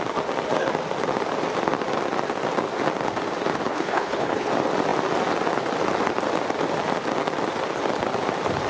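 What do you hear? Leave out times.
Steady rain falling: an even hiss of many small drop hits that holds at the same level throughout.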